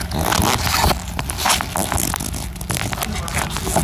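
Handling noise: irregular clicks, scrapes and crinkling as a gloved hand works around the engine's belt pulleys.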